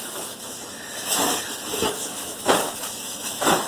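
Tissue paper and a paper gift bag rustling and crinkling as a present is pulled out, with several sharp crinkles.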